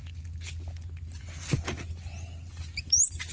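A single short, high-pitched squeak about three seconds in, sweeping sharply up in pitch and back down. It is the loudest sound here. Before it there are only a few faint small clicks.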